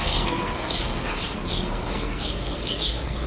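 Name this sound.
bird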